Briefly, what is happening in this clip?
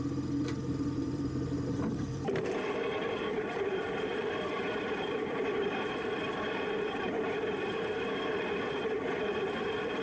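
Tractor engine and the hydraulically driven Tanco bale wrapper running steadily while a round silage bale is turned and wrapped, a steady mechanical drone.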